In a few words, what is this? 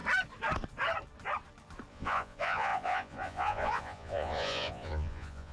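dog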